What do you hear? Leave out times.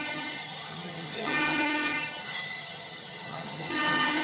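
Electric train horn sounding in blasts.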